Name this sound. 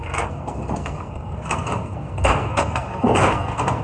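demolition debris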